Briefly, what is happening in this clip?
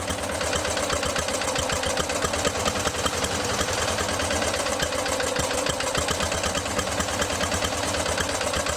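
Lawn mower's small single-cylinder engine running on diesel vapour made by an ultrasonic transducer, with a steady rapid firing beat. It runs rough, which the owner puts down to the transducer not making enough vapour.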